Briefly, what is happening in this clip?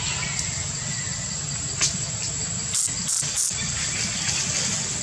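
Outdoor forest ambience: a steady high insect drone over a low rumble.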